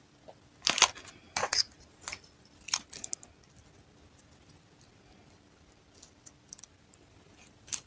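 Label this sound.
candy wrapper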